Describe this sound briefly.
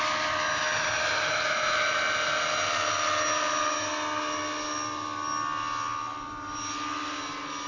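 Large-scale radio-controlled model helicopter of an AgustaWestland EH101 flying, its rotors and drive making a steady, loud whine.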